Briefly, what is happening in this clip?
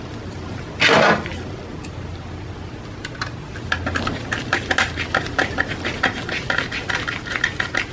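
Screwdriver driving small screws into a solid-state drive and its metal mounting bracket: light metallic clicks and scrapes.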